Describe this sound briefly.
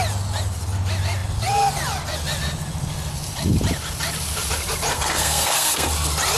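Traxxas UDR RC truck's brushless electric motor whining, rising and falling in pitch as the truck speeds up and slows, over a steady wind rumble on the microphone.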